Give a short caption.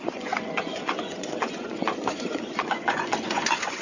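Pneumatic nail gun firing a run of sharp shots into pine boards, several in quick succession, with birds chirping in the outdoor background.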